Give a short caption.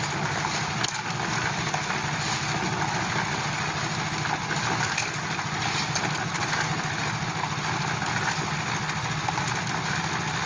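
Portable concrete mixer's engine running steadily, turning the drum as it mixes a batch of concrete.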